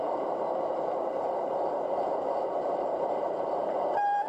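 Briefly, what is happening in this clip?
Factory-fitted DCC sound decoder of a Lenz O gauge DB V100 diesel locomotive model playing its engine sound through the model's small loudspeaker.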